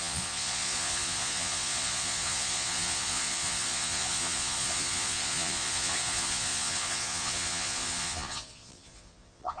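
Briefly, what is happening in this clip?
Moen single-handle kitchen faucet running water into a stainless steel sink.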